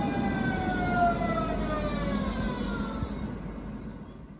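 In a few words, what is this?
electric train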